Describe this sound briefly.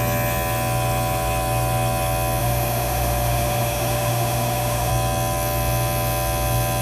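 Airbrush compressor running with a steady electric hum, with air hissing from the airbrush as it blows over wet acrylic paint.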